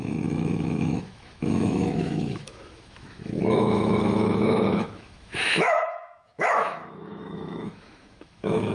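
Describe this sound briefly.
Corgi puppy growling in repeated long stretches.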